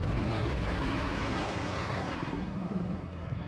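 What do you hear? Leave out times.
Inflatable boat under way on a river.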